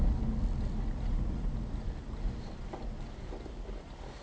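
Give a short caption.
Low rumble of a car's engine and tyres on the road, heard from inside the cabin, fading steadily as the car slows and comes to a stop at an intersection.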